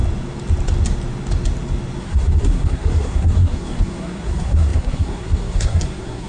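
Computer keyboard typing: faint, uneven runs of keystrokes with short pauses between them.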